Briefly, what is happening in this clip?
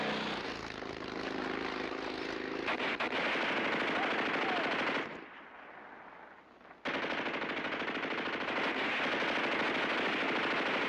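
Machine-gun fire in long runs.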